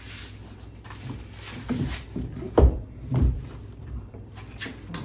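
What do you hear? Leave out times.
Minn Kota Ultrex trolling motor being slid and set onto its mounting bracket: scraping and handling noise.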